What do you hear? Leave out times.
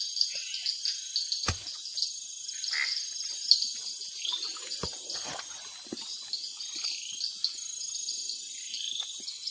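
Night chorus of crickets and other insects, a steady high-pitched trill with an evenly pulsed buzz. Scattered sharp snaps and rustles of footsteps and brushing through grass and undergrowth run through it.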